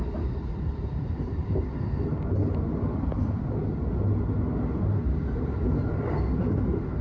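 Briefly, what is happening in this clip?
Rapid Marine Liner electric train running at speed, heard from inside the carriage: a steady rumble of wheels on rails with scattered clicks and knocks.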